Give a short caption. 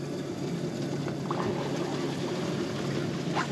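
Boat engine running steadily over the rush and splash of water, with a few faint clicks.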